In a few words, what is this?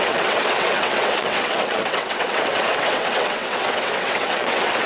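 rain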